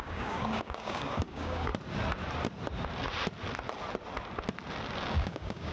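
Aerial fireworks shells bursting overhead during a display: many sharp bangs in quick, irregular succession over a continuous noisy background.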